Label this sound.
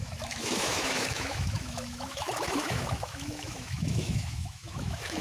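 waves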